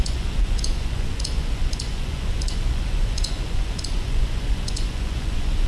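Computer mouse clicking: about eight faint, short clicks at an even pace, a little under a second apart, over quiet room tone.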